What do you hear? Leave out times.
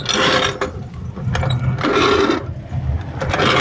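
Clattering and scraping as a steel floor jack is rolled and positioned on concrete.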